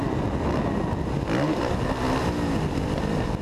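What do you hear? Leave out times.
Kawasaki KX450F's single-cylinder four-stroke engine revving up and backing off over and over as the motocross bike is ridden hard on a dirt track.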